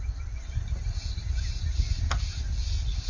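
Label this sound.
jab planter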